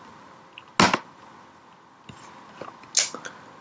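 A single sharp computer click about a second in, confirming the save, followed by a few faint ticks and a short hiss just after three seconds.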